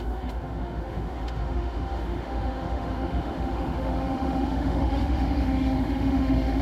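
Two CN diesel-electric locomotives running light, their engines drone with a low rumble and a steady hum that grows louder as they draw near and pass.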